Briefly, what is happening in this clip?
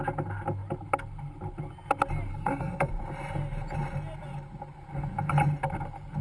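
Steady rush of wind and water past a sailboat's hull under spinnaker, with scattered sharp clicks and knocks from deck hardware and lines as the crew jibes the spinnaker.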